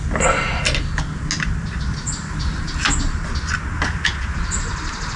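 Light, irregular metal clicks and taps of a screwdriver prying at the transmission cover of a Honda Dio AF18 scooter, working the cover loose from the case.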